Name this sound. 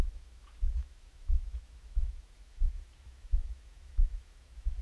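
footsteps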